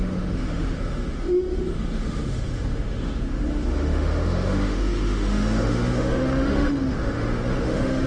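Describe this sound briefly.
Yamaha MT-15's 155 cc single-cylinder engine running under a riding motorcycle.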